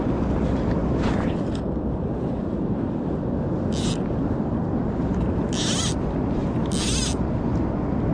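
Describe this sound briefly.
Steady rush of a fast-flowing river mixed with wind buffeting the microphone.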